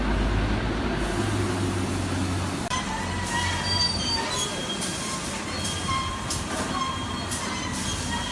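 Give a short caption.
Conveyor and bagging machinery running in a bulk urea handling plant: a steady low hum under a rushing noise.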